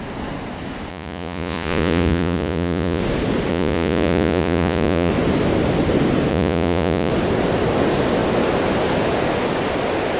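Ocean shorebreak: a wave breaks about two seconds in with a sudden crash, followed by the long rushing roar of whitewater, which slowly eases near the end.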